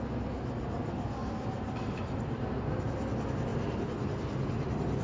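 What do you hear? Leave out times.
Crayon rubbed back and forth on a sheet of paper in quick strokes to colour in a background.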